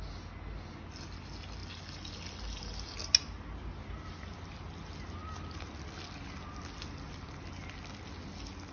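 Warm water poured from a jug into flour in a glass bowl, then a hand squeezing and mixing the wet flour into a shaggy bread dough, over a steady low hum. A single sharp click about three seconds in.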